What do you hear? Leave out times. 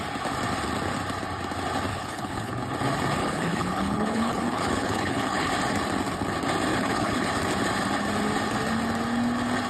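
TNT Global Lights firework fountain burning: a steady rushing hiss from its spray of sparks and flame.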